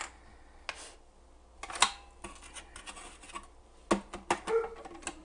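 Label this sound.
food processor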